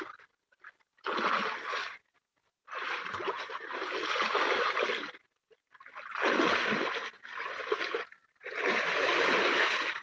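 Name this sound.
water splashing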